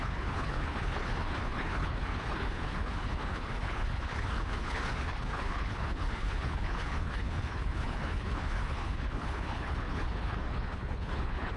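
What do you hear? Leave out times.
Steady road noise of a car driving at speed on an expressway.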